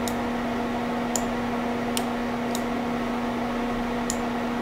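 Computer mouse clicking about five times at uneven intervals, short sharp clicks, over a faint steady electrical hum.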